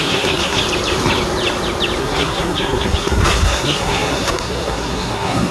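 Honeybees buzzing around an open hive, a steady hum. Behind it runs a rapid high chirping, about six pulses a second, that fades out about two-thirds of the way through, over a low wind rumble on the microphone.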